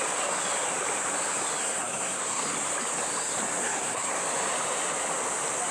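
Steady shoreline ambience of water washing and lapping, with small scattered splashes, under a constant high-pitched insect drone.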